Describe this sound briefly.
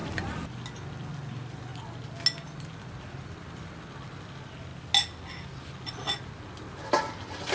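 A spoon clinking against a ceramic bowl.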